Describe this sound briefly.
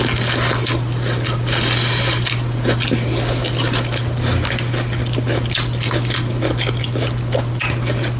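Biting into and chewing corn on the cob, with irregular sharp clicks from the bites. A steady low hum runs underneath.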